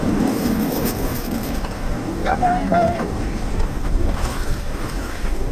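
Wind buffeting the microphone with a steady low rumble. Partway through, a short exclamation is held on one pitch for under a second.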